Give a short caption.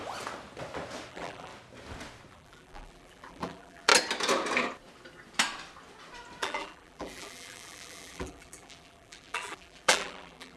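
Kitchen handling noises: a string of knocks, clanks and scrapes as a stainless steel kettle is handled and set on an electric coil stove.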